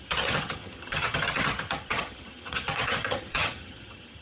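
Computer keyboard being typed on: three quick runs of keystrokes, then a single key press about three and a half seconds in.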